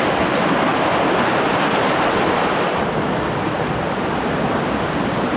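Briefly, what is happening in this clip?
Mountain creek rushing steadily over rocks and small cascades.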